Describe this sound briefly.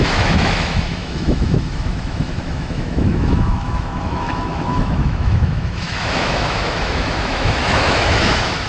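Small waves washing up on a sandy shore, swelling and fading several times, with wind rumbling on the microphone.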